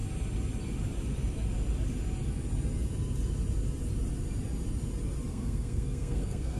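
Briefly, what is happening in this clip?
Steady low rumble of a jet airliner heard from inside the cabin on its descent to land: engine and airflow noise.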